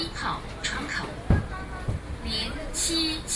Bereau of Consular Affairs, Taipei City - broadcasting
Waiting for passport, Counter broadcasting, Sony PCM D50 + Soundman OKM II
Taipei City, Taiwan